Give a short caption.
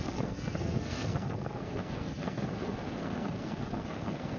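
Wind buffeting the microphone on the open top deck of a moving bus, a loud steady rumble with the bus's running noise beneath it.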